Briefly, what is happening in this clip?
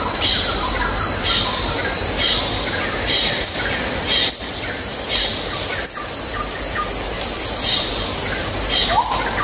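Recorded forest ambience: a steady high insect trill under bird calls, with a clear descending whistled call repeating several times and bursts of short chirps between.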